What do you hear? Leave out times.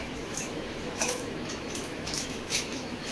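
Plastic milk packets crinkling and scissors snipping as the packets are cut open and emptied into a bowl: irregular crackles and clicks over a steady low hum.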